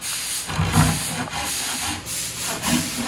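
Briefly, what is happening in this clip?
Double-edged Japanese-style pull saw cutting pine window-frame stock by hand.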